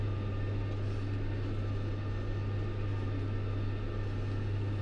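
John Deere 6110R tractor running steadily under load, driving a disc mower off the PTO set in standard 540 mode rather than 540E. Heard from inside the cab, it is an even drone with a strong low hum and a faint higher whine.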